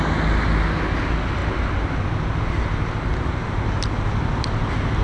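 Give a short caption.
Road traffic passing on a wide city street, a steady noise of cars and tyres with low wind rumble on the microphone.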